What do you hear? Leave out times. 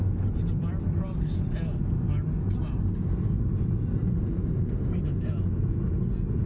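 Car driving, heard from inside the cabin.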